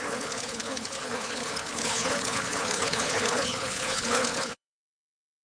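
Dense buzzing of an insect swarm that holds steady and cuts off suddenly about four and a half seconds in.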